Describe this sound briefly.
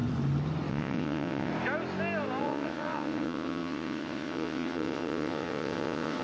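Dodge Ram outlaw 4x4 pulling truck's engine revving up as the truck launches against the weight-transfer sled.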